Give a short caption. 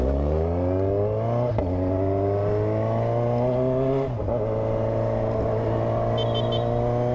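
Motorcycle engine running steadily at low speed in traffic.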